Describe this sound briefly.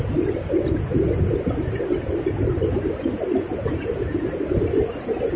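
Fast river current rushing through rocky rapids, a steady noise of moving water.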